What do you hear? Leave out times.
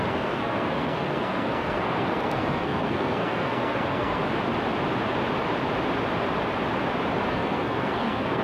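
Steady rush of a large waterfall plunging into a rocky gorge, an even wash of falling water that does not change.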